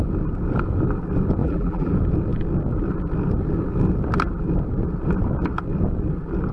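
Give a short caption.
Steady wind rumble on a bicycle-mounted camera's microphone as a road bike climbs slowly.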